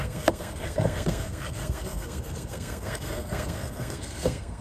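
A rag scrubbing vinyl siding to wipe off spatters of driveway sealer, in a run of uneven rubbing strokes about two a second.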